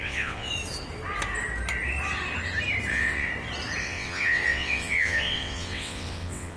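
Birds chirping and calling, many short overlapping calls over a faint low background hum.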